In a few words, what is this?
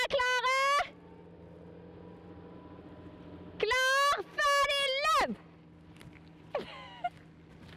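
shouting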